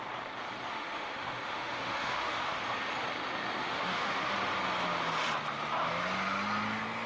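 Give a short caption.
Heavy vehicle engines running under a steady wash of noise.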